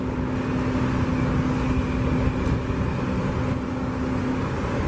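Steady rumble of road traffic with a low, even hum that stops about four and a half seconds in.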